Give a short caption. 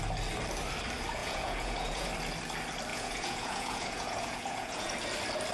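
Water trickling and splashing steadily from the spouts of a small cement tiered fountain into its bowls and basin.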